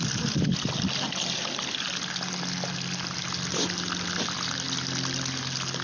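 Water running and splashing from a garden hose, a steady trickling pour, with a short thump just under half a second in and a faint steady low hum underneath from about half a second in.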